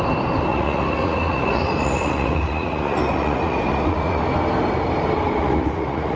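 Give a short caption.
Tokyo Metro Hibiya Line subway train running through a tunnel, heard from inside the front of the train: a steady, loud rumble of wheels on rail.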